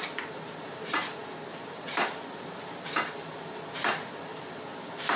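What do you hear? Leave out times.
Knife slicing through a baby marrow and striking a wooden cutting board.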